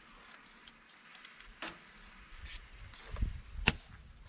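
Dry kindling sticks being picked up and handled, giving a few sharp wooden clicks, the loudest just before four seconds in. Wind buffets the microphone in low rumbles.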